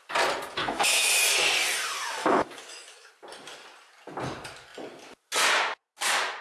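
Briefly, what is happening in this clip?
Carpentry framing with 2x4 lumber.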